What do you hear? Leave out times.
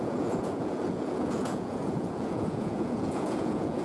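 Narrow-gauge passenger train rolling over a steel truss bridge: a steady rumble of wheels on rails, with scattered sharp clacks as the wheels cross rail joints.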